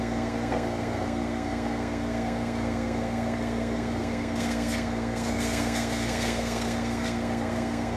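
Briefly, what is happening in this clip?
Steady mechanical hum of a kitchen appliance motor.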